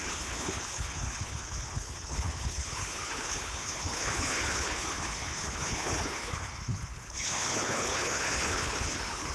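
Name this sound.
sea waves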